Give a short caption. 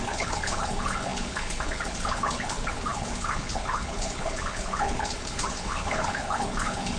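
Sewage water running through a pipe: a steady rushing flow with constant small gurgles and bubbles.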